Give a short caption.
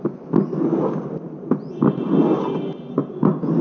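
Taps and a pen scraping on a cardboard box, used to imitate the heartbeat in mitral stenosis.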